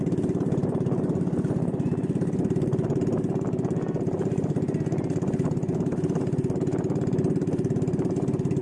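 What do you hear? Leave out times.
Engine of a motorized outrigger boat running steadily under way: one loud, unchanging drone.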